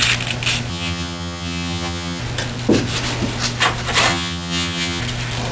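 Handling noises from a wooden hive top bar and a metal pot of melted wax: a few light clicks and scrapes, with one sharper knock about two and a half seconds in, over a steady low hum.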